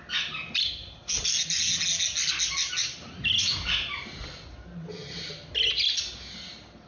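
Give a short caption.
Budgerigars chirping and chattering in short bursts.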